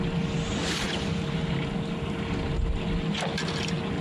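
Bass boat's electric trolling motor humming steadily over a low wind rumble, with a few faint clicks in the second half.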